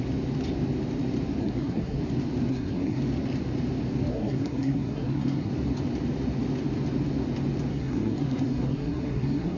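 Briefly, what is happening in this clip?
Steady low drone of an airliner in flight, heard inside the passenger cabin: jet engine and airflow noise, even throughout.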